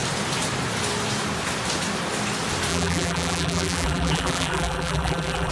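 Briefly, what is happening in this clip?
Steady rain falling, with many separate drops ticking close by against the continuous hiss.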